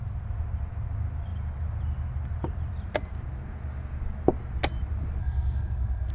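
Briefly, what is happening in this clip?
Chess pieces set down on the board and chess clock buttons pressed during a blitz game.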